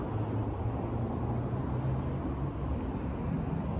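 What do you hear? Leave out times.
Steady city street traffic noise: a continuous low rumble of passing cars and engines.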